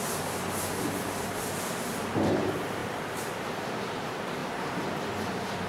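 A blackboard being wiped with a duster: a steady scrubbing rub across the board, with one brief louder knock about two and a half seconds in.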